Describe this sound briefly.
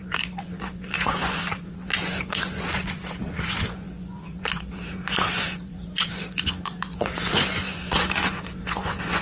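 A person chewing and crunching spoonfuls of peach mango Cheerios in milk, with irregular crunches and mouth clicks throughout. A steady low hum runs underneath.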